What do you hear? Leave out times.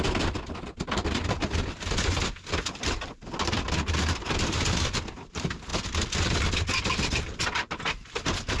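Tiled shower wall and trim being smashed out: rapid, repeated knocks and cracking that go on almost without a break.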